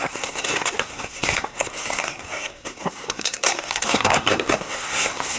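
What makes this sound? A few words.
wrapping paper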